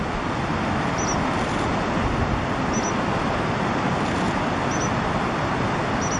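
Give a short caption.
Wind buffeting the microphone.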